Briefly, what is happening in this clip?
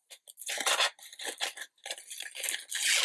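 Backing strip being peeled off double-sided tape on the back of a sheet of patterned paper, in several short pulls with paper rustling.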